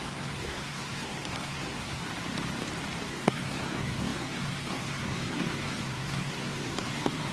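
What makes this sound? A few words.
rain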